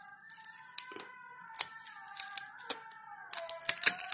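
Clear plastic wrap being peeled off a new smartphone by hand: scattered crackles and crinkles of the film, turning into a dense run of crackling near the end.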